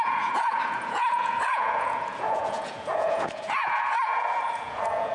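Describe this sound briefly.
Small dogs barking and yapping over and over, in bursts of several sharp barks with short lulls between.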